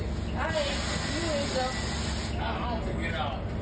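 Voices talking over the steady low rumble of a city bus's idling engine, heard from inside the bus. A high hiss runs for about two seconds starting about a second in.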